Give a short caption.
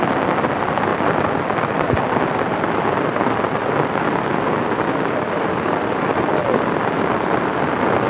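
Heavy rain falling on flooded fields and standing water.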